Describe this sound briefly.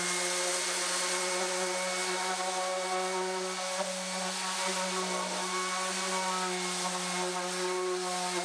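Random orbital sander spinning up and running steadily on an OSB panel.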